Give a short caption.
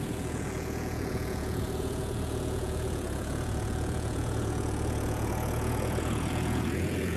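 Swaraj 843 XM tractor's three-cylinder diesel engine running steadily while pulling a rotavator through a flooded paddy field.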